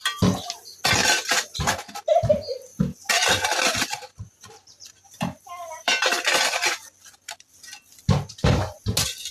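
A hoe's metal blade chopping into soil and scraping earth out of a planting hole, in repeated strokes a couple of seconds apart.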